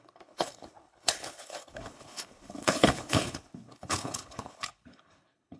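Toy blister pack being peeled open: the clear plastic blister crinkles and tears away from its cardboard backing card in irregular stretches, loudest about two and a half seconds in, then a few faint clicks.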